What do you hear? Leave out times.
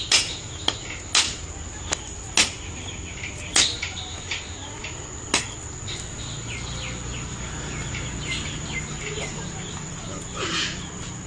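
Sharp knocks of a heavy curved knife striking a coconut shell to crack it open.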